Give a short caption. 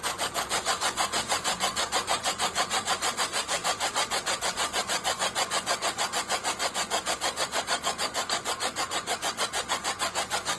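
Electric chaff cutter running and chopping green fodder stalks fed into it: a steady, fast, even chopping rhythm from the flywheel blades over the motor's hum.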